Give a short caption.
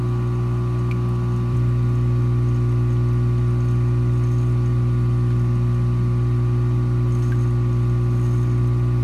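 Aquarium sump equipment humming steadily, with a low electric drone and a stack of even overtones, over faint water movement.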